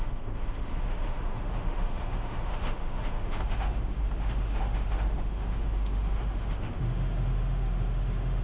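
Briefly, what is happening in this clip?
Tractor engine running steadily, heard from inside the cab.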